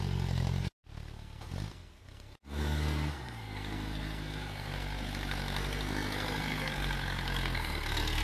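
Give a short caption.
Off-road vehicle engine running steadily at low revs.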